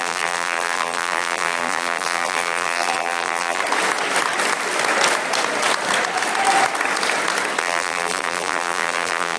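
Audience applauding, many hands clapping at once in a dense, steady patter, with scattered voices in the crowd.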